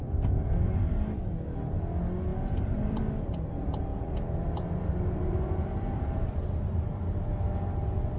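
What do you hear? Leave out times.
Skoda Superb's 2.0 TSI turbocharged four-cylinder engine accelerating hard from a standstill, heard inside the cabin, its pitch rising through each gear and dropping back as the automatic gearbox shifts up.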